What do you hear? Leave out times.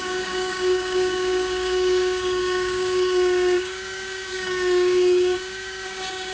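Dremel rotary tool with a round engraving bit running at about 20,000 RPM: a steady high-pitched whine that grows louder in several stretches as the bit grinds into weathered wood.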